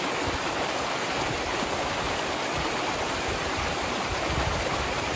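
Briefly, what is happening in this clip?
Shallow stream running over rocks and small cascades: a steady rushing of water.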